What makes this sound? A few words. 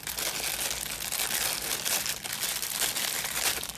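plastic wrapper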